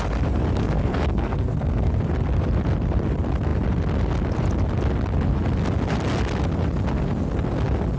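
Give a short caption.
Wind rushing over the microphone of a motorcycle riding at speed, with road and engine noise beneath, loud and steady throughout.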